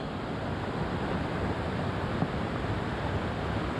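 Surf breaking and washing up over a stony, pebbly shore, a steady rush of waves.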